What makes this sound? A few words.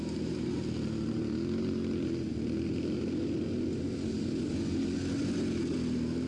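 ATV engine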